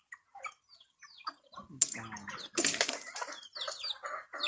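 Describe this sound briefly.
Chickens clucking steadily in quick, overlapping calls while they feed.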